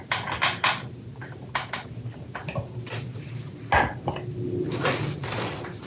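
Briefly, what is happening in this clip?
Scattered small clicks and knocks of objects being handled on a desktop.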